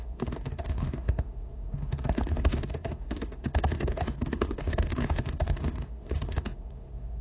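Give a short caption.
Fast typing on a computer keyboard: runs of quick key clicks.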